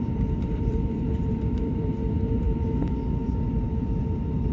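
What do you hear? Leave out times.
Airliner cabin noise: a steady low rumble from the jet engines with a steady whine over it.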